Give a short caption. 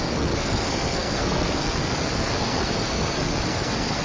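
Go-kart's single-cylinder four-stroke clone engine running at speed on track, recorded very loud with heavy wind noise on the microphone.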